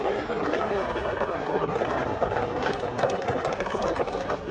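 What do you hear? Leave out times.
Car driving at speed, with wind rushing over the microphone and road noise.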